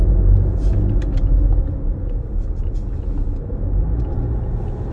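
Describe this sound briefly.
Vehicle engine and tyre noise heard from inside the cabin while driving: a steady low rumble.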